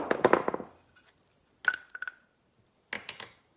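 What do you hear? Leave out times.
Small steel engine parts clinking as an LS rocker arm, its pressed-out trunnion and old needle bearings are handled and set down on a steel bench vise and wood block.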